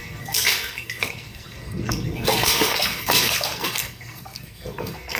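A baby slapping and splashing bath water in a plastic bucket with its hands: a run of irregular splashes and sloshing.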